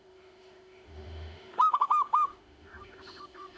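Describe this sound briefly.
Zebra dove (perkutut) cooing.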